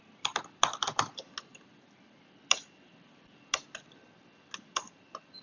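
Computer keyboard typing: a quick run of keystrokes about half a second in, then single key presses spaced out through the rest.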